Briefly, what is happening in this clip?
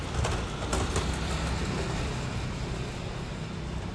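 City street traffic with a steady low rumble.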